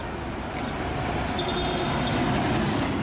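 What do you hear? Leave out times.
Düwag GT6 tram running along street track amid city traffic.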